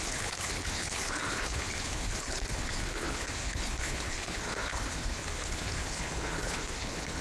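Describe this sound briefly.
Steady rain falling on rainforest foliage and leaf litter, with many scattered sharp ticks of individual drops.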